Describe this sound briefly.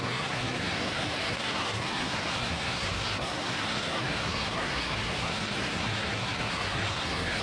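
Steady loud rushing noise with indistinct voices mixed in.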